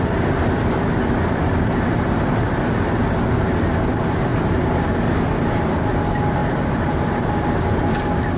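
Ikarus 256.50 coach's Rába D10 six-cylinder diesel engine running steadily at cruising speed, heard from inside the cabin together with road and tyre noise. Two brief light rattles come about a second apart near the end.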